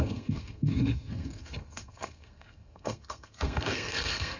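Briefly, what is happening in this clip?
Plastic-sleeved trading cards being handled: rustling, scraping and clacking of the card sleeves and toploaders against each other and a tabletop, with a few sharp clacks and two longer stretches of rustling.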